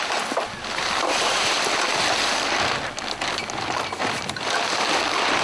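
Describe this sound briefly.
Hang glider sail fabric rustling and crinkling in uneven surges as it is hand-pulled up along the frame tubes, with a few sharp clicks.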